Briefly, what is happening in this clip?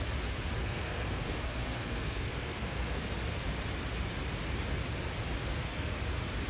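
Steady, even rushing noise with no animal calls or other distinct sounds.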